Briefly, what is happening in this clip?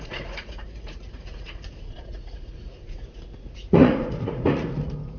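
Wooden kindling sticks clattering and knocking as they are handled and set down.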